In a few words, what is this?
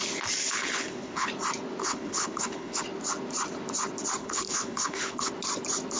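coloured pencil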